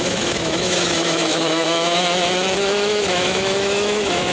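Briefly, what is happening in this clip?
TM K9C 125 cc two-stroke shifter kart engine running hard on track. Its pitch climbs and drops back again and again as it revs up and shifts up and down through its six gears.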